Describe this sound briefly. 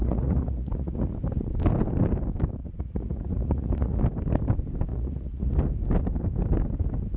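Wind buffeting the camera microphone, a steady, fluttering rumble.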